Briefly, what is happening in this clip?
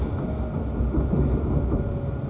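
Class 710 electric train running, heard from inside the carriage.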